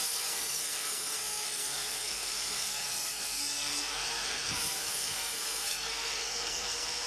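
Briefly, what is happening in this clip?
DeWalt angle grinder running with its disc pressed against a stainless-steel railing pipe: a steady motor whine under the hiss of the disc rubbing the steel.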